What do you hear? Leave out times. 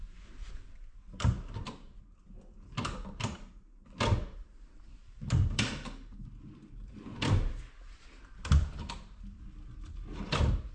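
Doors being shut and knocked.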